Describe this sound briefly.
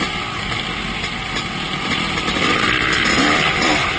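A 2008 Suzuki RM250 single-cylinder two-stroke motocross bike's engine revving up and down as the rider rides the trail, its pitch rising and falling with the throttle.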